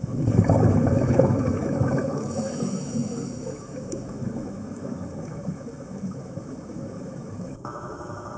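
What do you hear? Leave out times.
Underwater sound of a scuba diver breathing through a regulator.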